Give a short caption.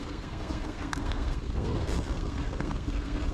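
Mountain bike rolling down a rocky trail: a steady rumble of tyres over rock, with the bike and handlebar-mounted camera rattling.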